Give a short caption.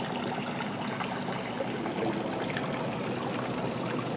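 Water running steadily from pipework beside a wire annealing furnace.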